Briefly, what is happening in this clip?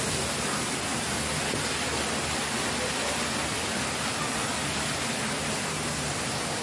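Steady rush of running water churning into a pond.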